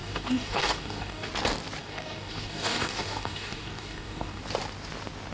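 Footsteps on a hard floor, a few separate knocks with the sharpest about one and a half seconds in, and a soft rustle of clothing around three seconds in as a jacket is taken off.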